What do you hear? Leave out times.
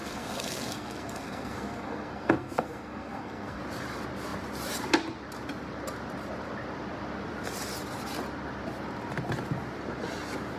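A wooden game-board box being handled and opened: plastic wrap rustling between a few sharp knocks of wood on wood.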